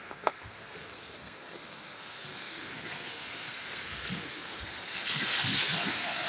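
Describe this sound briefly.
Sea surf washing against shoreline rocks.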